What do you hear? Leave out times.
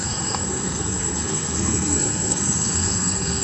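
Steady high-pitched insect drone outdoors.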